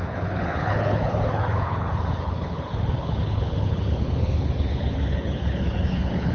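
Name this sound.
passing traffic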